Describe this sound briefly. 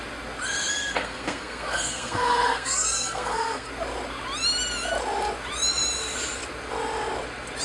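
Young kittens mewing: about a dozen short, high-pitched cries that rise and fall, some overlapping, with a few lower calls in between.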